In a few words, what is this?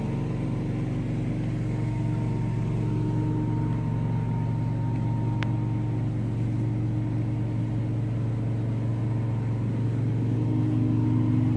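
carpet cleaning machine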